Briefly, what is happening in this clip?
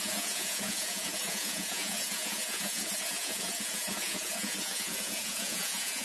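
Coffee bean colour sorting machine running with beans streaming through its chutes.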